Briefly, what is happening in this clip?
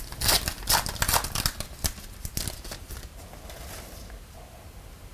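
The wrapper of a 2018 Classics football trading-card pack being torn open and crinkled by hand. There are a few light clicks.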